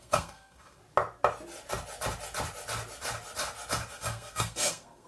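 Chef's knife dicing tomato on a wooden cutting board: a run of blade strikes on the board, a few spaced chops at first, then a quicker, even rhythm of about three a second that stops about four and a half seconds in.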